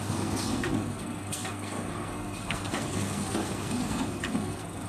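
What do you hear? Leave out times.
Automatic paint roller finishing machine running: a steady hum of motors and rotating brushes.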